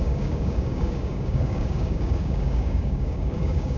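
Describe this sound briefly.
Car driving slowly, heard from inside the cabin: a steady low rumble of engine and tyres.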